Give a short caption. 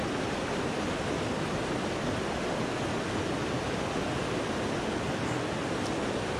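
Steady rush of a flowing river's current.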